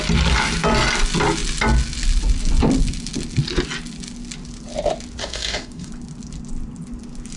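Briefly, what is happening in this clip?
Shelled raw peanuts sizzling in butter in a cast iron skillet, stirred and scraped around with a metal spatula, rattling and scraping in two long bouts. A steady low hum runs underneath.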